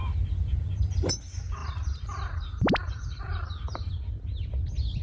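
A golf club strikes the ball with one sharp crack about a second in. A short, loud double knock follows a second and a half later. Small birds chirp throughout.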